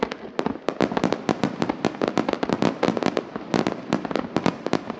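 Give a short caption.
Starmine fireworks barrage.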